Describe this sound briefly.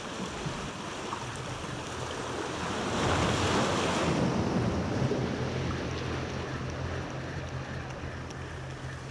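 Ocean surf washing and breaking over the rocks of a jetty, with wind buffeting the microphone.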